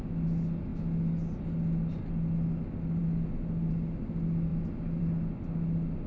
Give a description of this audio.
Noise inside the train, Train voice message broadcasting, Dialogue between tourists, Mobile voice, Binaural recordings, Zoom H4n+ Soundman OKM II